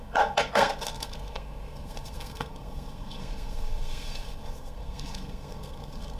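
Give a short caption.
Thin clear plastic livestock cup being handled.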